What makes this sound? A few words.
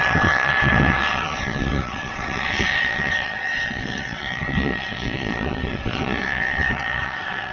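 model jet turbine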